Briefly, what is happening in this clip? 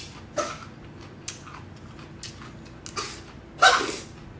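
Close-up eating sounds of noodles being slurped and chewed, with small wet mouth clicks and smacks throughout.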